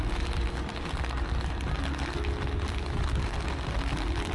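Steady rain falling on wet stone paving, with scattered sharp drop ticks close by over a low rumble.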